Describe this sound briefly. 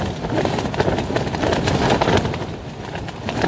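Strong wind buffeting a Helm Compact 1 tent, the fabric flapping in gusts that swell and ease, with sharp irregular ticks of rain hitting the flysheet.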